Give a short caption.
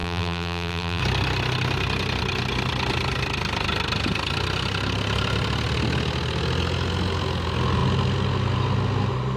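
Powertrac Euro 50 tractor's diesel engine running while hitched to a fully loaded sand trailer.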